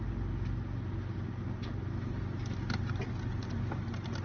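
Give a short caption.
Typing on a Lenovo ThinkPad X230 laptop keyboard.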